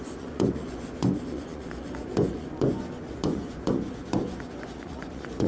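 A pen or stylus writing on an interactive display screen: a run of short, irregular taps, about two a second, as the letters are written.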